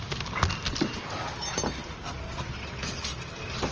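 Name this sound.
boxes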